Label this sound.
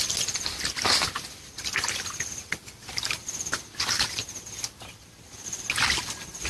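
water splashing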